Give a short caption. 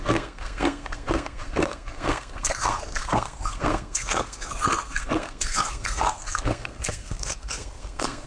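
Close-miked biting and chewing of a stiff green stick coated in green powder.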